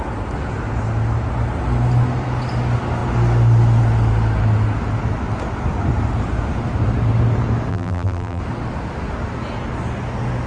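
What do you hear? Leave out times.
City-street traffic.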